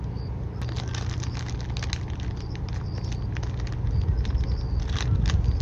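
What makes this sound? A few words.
foil packet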